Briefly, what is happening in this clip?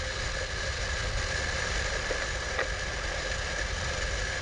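Motorcycle riding along a city street, heard from a camera mounted on the bike.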